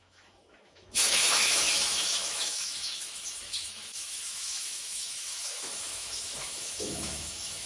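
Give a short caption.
Fries dropped into hot cooking oil in a pot, sizzling.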